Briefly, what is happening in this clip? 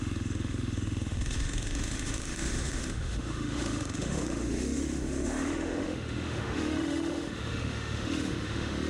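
KTM 350 SX-F's single-cylinder four-stroke engine revving up and dropping back again and again as the motocross bike is ridden hard around a dirt track.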